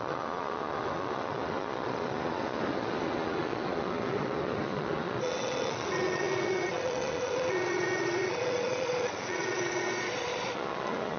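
Two-tone siren of an RC model Volkswagen T2 ambulance, alternating between a high and a low note about every ¾ second for about five seconds from roughly halfway through, over a steady rushing background noise.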